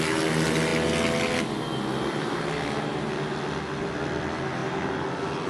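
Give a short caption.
Pit bike engines racing, several motors running hard at once with their pitch rising and falling as the riders work through the corners.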